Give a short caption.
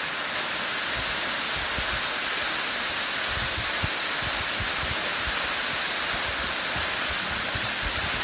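Waterfall spilling in thin streams down a rock face into a shallow pool, a steady rush of falling and splashing water, with gusts of wind buffeting the microphone.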